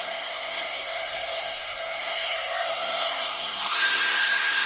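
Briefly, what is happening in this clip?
Dyson Airstrait hair straightener running in dry mode: a steady rush of air with a high motor whine.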